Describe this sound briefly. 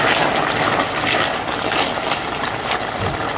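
A pot of potato and pepper stew simmering and bubbling in its sauce.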